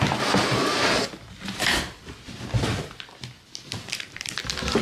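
Cardboard box and packaging rustling and crinkling as a boxed suitcase is handled and pulled out. A dense rustle fills the first second or so, then comes a run of short scrapes and light knocks.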